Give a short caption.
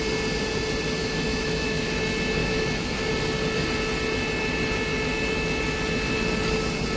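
Double-deck passenger coaches rolling slowly past as the train departs: a steady rumbling noise with a constant hum and a few thin high whines from the coaches.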